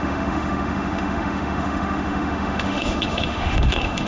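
Small Mercury ground-spinner firework (chakri) catching light: a few faint crackles, then a short, loud burst of sparking near the end, over a steady low background hum.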